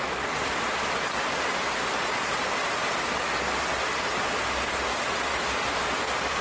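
Heavy rain pouring steadily onto a pond, a dense, even hiss.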